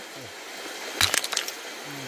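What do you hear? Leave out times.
Sharp clacks of river stones knocking together, about six of them, some in quick pairs, over a faint steady rush of river water.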